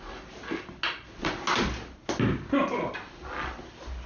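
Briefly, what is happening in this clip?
Mini hockey balls being shot at a goalie, striking his pads, stick and the floor in a run of sharp, irregular knocks and smacks, some in quick succession.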